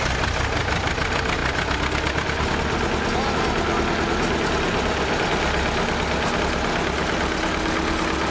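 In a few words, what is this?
tractor engine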